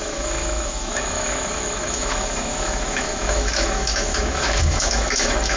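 Small electric motor in a Discovery Kids Tornado Lab toy running with a low steady hum as it spins the water column into a vortex, with a scatter of light clicks from about halfway on.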